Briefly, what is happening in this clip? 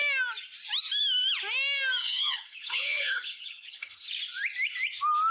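Indian ring-necked parakeet calling and whistling.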